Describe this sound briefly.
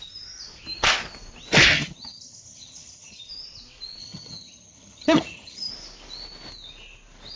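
Birds chirping and tweeting throughout in short, high, stepped calls.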